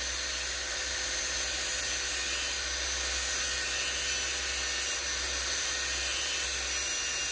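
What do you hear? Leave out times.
Handheld mini grinder running steadily with a constant high whine, cutting into the plastic headlight housing.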